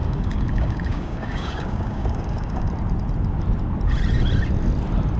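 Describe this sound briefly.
Wind buffeting the microphone as an uneven low rumble.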